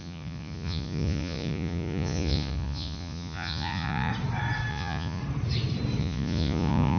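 A rooster crowing in the background about three and a half seconds in, over a steady low hum.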